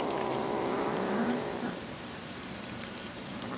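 Persian kitten purring, with a couple of short rising vocal sounds in the first two seconds, after which it goes on more quietly.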